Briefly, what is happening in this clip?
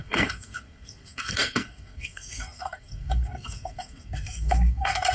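Hard plastic parts of a handheld fruit and vegetable cutter clicking and knocking as they are handled and fitted together.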